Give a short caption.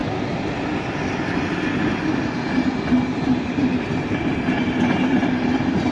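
Czech passenger train of blue České dráhy coaches rolling past at low speed.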